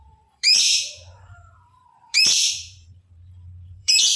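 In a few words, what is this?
lovebird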